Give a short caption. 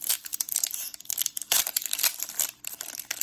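A 2019 Panini Prizm football trading-card pack wrapper being torn open and crinkled by hand: a quick, uneven run of crackles and rips.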